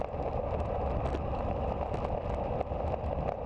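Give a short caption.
Motorcycle riding downhill at road speed, heard as steady wind rush over an onboard camera's microphone with the engine running low underneath.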